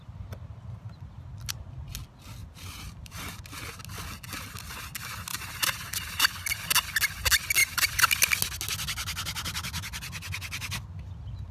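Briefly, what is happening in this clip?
Wooden hand-drill spindle spun back and forth between the palms in a wooden hearth.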